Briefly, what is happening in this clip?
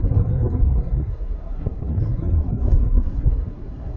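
Wind rushing and buffeting over the microphone of a SlingShot bungee ride capsule as it swings and bounces.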